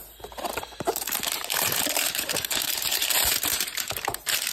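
A cardboard trading-card hanger box knocked down on a wooden table, then handled and rubbed, giving a dense, irregular crinkling and rustling for a few seconds.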